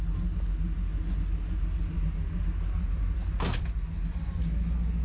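A car engine running at a steady idle, a low even rumble. There is one brief sharp noise about three and a half seconds in.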